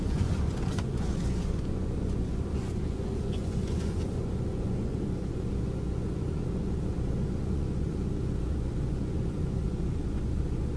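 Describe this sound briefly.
Steady low rumble heard inside the cabin of a Honda Civic LX, its four-cylinder engine running as the car creeps slowly in reverse.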